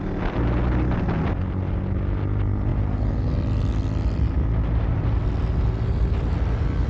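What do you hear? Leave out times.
Motorcycle engines idling and revving, with rising and falling engine pitch as the group sets off.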